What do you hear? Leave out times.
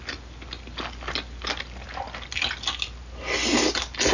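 Close-miked mouth chewing crisp seasoned pickled radish strips: a steady run of rapid wet crunches.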